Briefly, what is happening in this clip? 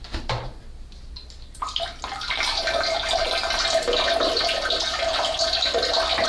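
A person urinating into the water of a toilet bowl.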